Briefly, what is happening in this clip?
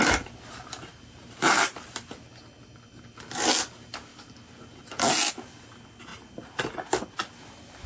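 Breathing inside an Ocean Reef full face mask.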